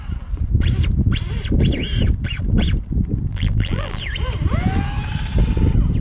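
Traxxas 2WD Stampede's brushless motor and drivetrain whining in short throttle blips, the pitch jumping up and down, then a steadier rising whine about four and a half seconds in as the truck drives off. The owner believes the slipper clutch is burnt out.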